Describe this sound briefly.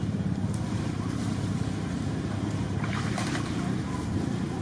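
Young macaques splashing and wading in a shallow muddy puddle: a handful of brief, separate splashes over a steady low background rumble.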